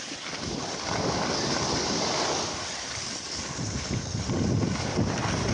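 Wind buffeting the microphone of a phone carried by a moving skier, with a gusty low rumble over the steady hiss of skis sliding on packed snow.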